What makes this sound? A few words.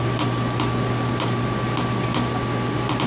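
clicks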